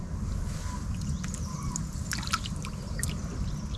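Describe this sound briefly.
Water sloshing and lapping against a small boat over a steady low rumble.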